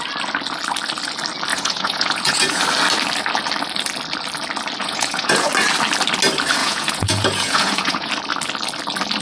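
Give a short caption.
Potato and soya chunk curry simmering in a pan with a steady bubbling hiss, while a metal spatula stirs it, giving irregular clinks and scrapes against the pan.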